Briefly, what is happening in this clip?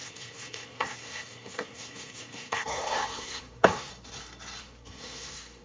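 Wooden spatula stirring and scraping dried sakura shrimp around a nonstick frying pan in repeated short strokes.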